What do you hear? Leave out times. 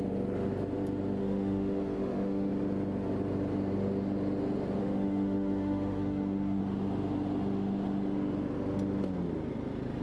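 Kohler Command engine on a Craftsman riding mower running steadily at high throttle.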